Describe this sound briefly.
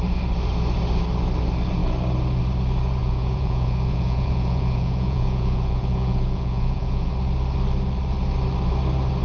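Cessna 172's piston engine and propeller running steadily at low power, heard from inside the cabin during the landing rollout.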